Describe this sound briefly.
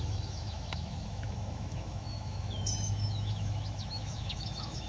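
Birds chirping: many short, high, sliding calls scattered throughout, over a steady low hum.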